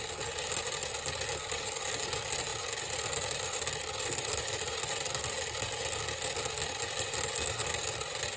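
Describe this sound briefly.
Steady motor whir from a magnetic stirrer spinning a water vortex in a glass cylinder, with a constant hum of several steady tones and no change in speed.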